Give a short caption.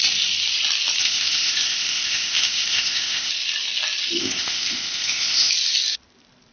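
Chicken thigh and leek yakitori skewers sizzling in a hot sandwich maker, with a few sharp crackles of spitting fat.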